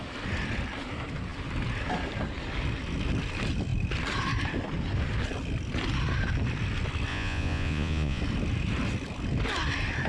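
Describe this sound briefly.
Mountain bike ridden over a dry dirt trail, heard from a handlebar-mounted camera: wind buffeting the microphone and tyres rumbling on the dirt, with a few sharp clatters of the bike over bumps.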